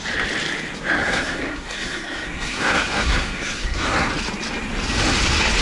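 Mountain bike riding down a rooty dirt trail: tyres rolling and the bike rattling over bumps, with a few louder rough stretches, and the rider breathing hard.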